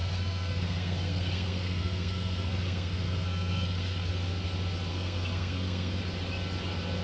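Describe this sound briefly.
A motor running steadily at constant speed, a loud low hum with a faint higher whine over it.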